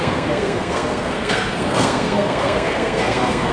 LA - union station, big hall; passengers and customers passing by, announcements;